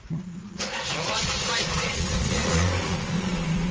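Audi 100 C3 2.3E five-cylinder petrol engine is cranked and catches, then runs steadily. The revs rise briefly near three seconds in.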